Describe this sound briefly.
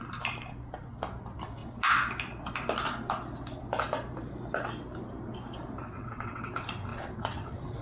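Thin craft-wood birdhouse pieces being handled and pushed into place: scattered light clicks and taps, with a few louder wooden knocks.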